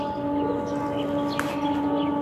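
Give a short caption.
A steady drone holding one pitch.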